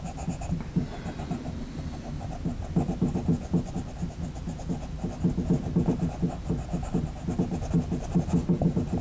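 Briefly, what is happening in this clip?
Drawing on paper: rapid, repeated back-and-forth strokes, as in shading, over a steady hiss.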